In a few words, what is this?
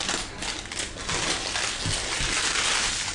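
card pack wrapper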